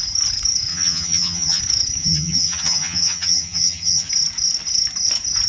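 Night insects, most likely crickets, trilling steadily in a continuous high pulsing chorus, with light clicks and taps of people eating from plates.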